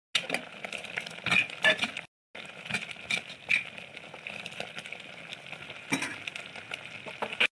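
Metal ladle stirring bubbling jaggery syrup with cooked moong dal in a pot, with a steady bubbling hiss and several sharp clinks of the ladle against the pot. Near the end it gives way to a quieter steady hum.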